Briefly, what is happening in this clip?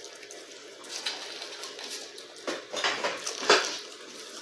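Raccoon chewing peanuts: irregular crunching and small clicks, with nuts knocking on a hardwood floor.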